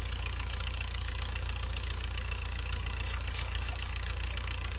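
An engine running steadily at idle: a low, even drone with rapid, regular pulsing. Two short clicks a little past halfway through.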